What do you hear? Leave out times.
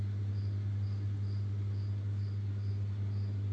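Siemens iQ700 front-loading washing machine running with a steady low hum.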